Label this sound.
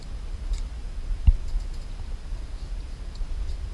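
laptop parts handling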